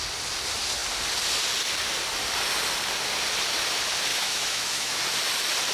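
Rushing, splashing water from inlet waves and a cabin cruiser's bow wake, a steady wash that surges louder about one and a half seconds in and again near the end.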